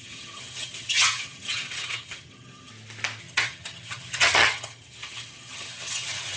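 Plastic bubble wrap crinkling and crackling in irregular bursts as it is pulled off a framed picture.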